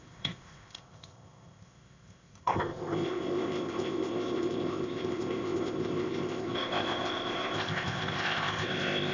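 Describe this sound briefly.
A few faint knocks and clicks as a leather flat belt goes onto the cone pulley of a 1910 W.F. & J. Barnes 20-inch drill press.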